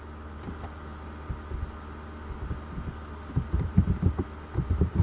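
Keystrokes on a computer keyboard, heard as short dull thumps: a few at first, then a quick dense run from about three and a half seconds in. A steady low hum lies underneath.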